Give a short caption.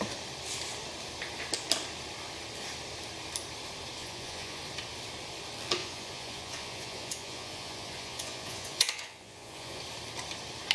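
Steady workshop background hum with scattered small clicks and knocks as 10 mm bolts are fitted by hand into a snorkel's upper mounting bracket.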